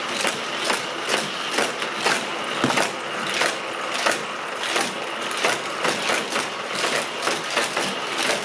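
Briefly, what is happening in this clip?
Hot Wheels Criss Cross Crash track running: its battery-powered motorized booster rollers give a steady, noisy whir while small die-cast cars shoot around the loops.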